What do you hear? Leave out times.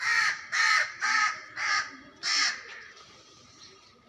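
Crows cawing.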